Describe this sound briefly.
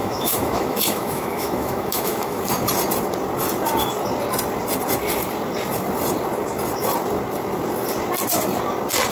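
Pointed gourd being sliced by hand on a boti, the curved floor-mounted kitchen blade: sharp, crisp cuts at irregular intervals over a low background hiss.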